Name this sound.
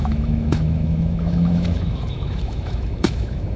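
water pouring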